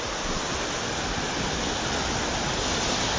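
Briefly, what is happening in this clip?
Ocean surf washing on the beach.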